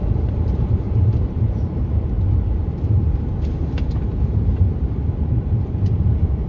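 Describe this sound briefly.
Steady low rumble of a truck's engine and tyres heard from inside the cab while driving.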